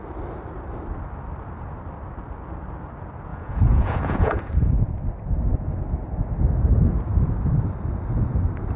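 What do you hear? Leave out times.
An eight iron striking a golf ball.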